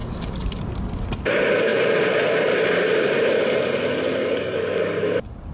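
Car tyres rolling over a gravel driveway. About a second in, a much louder rushing, scraping noise cuts in suddenly, runs for about four seconds and stops abruptly.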